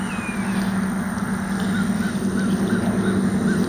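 Bird calls: one downward-slurred call just after the start, then a run of short repeated notes, about three a second, from about halfway through. Under them is a steady low hum.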